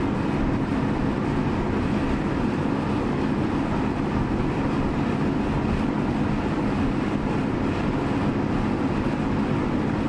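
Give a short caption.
A large drum fan running steadily: a constant rushing noise with a low hum.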